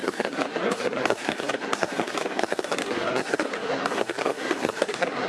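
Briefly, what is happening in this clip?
Funke Brokat-Mix firework battery firing.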